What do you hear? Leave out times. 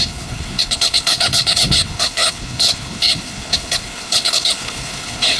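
Squeaky dog toy squeezed in quick runs.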